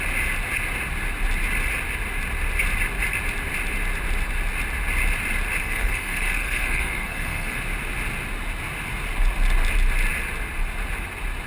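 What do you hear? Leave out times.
Land yacht under sail on a hard dry lakebed, heard from a camera mounted on its frame: a steady rush of wind over the microphone mixed with the rolling noise of its wheels.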